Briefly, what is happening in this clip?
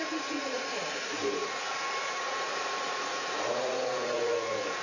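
Handheld hair dryer running continuously while blow-drying hair: a steady rush of air with a constant high whine.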